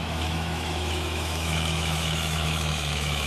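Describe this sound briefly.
Mahindra Arjun tractor's diesel engine pulling a fully loaded soil trolley up a ramp, running steadily under load.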